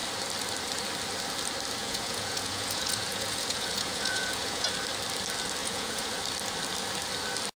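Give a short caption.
Slices of radish cake sizzling and crackling as they pan-fry in oil.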